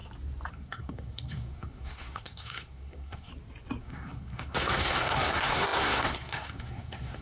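Close-up chewing of a mouthful of fried rice, with small wet mouth clicks. About two-thirds of the way through comes a louder rustling scrape lasting under two seconds.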